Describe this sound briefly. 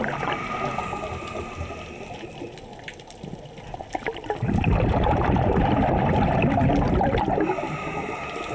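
Scuba diver breathing through a regulator underwater.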